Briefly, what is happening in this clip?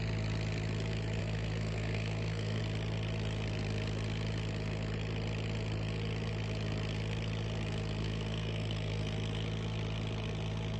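Massey Ferguson 240 tractor's three-cylinder diesel engine running steadily as it pulls a cultivator through a flooded field.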